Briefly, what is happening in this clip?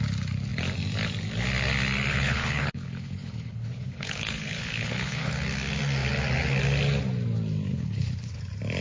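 Pit bike engine revving up and easing off as a small dirt bike rides laps of a dirt track, its pitch rising and falling again and again.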